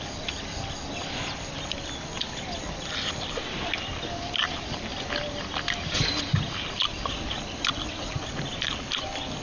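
A person eating griddle-roasted chicken wings, biting, chewing and pulling the meat off the bone in short sharp clicks and smacks. The louder ones come in the second half.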